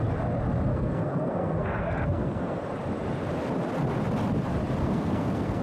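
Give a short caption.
Steady jet noise from a CF-18 Hornet's twin General Electric F404 turbofan engines as the jet flies its display.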